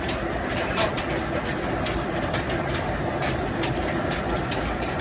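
Band sawmill machinery running steadily without cutting, a constant mechanical hum with a faint steady tone, and scattered clicks and knocks while a log is loaded onto the carriage.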